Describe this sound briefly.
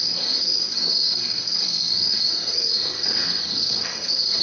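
Crickets chirping in a steady, rapid pulse.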